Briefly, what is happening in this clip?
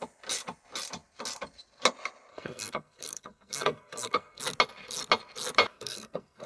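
Ratcheting wrench clicking as it tightens the nuts on a steel canopy bracket's mounting bolts. A few scattered clicks come first.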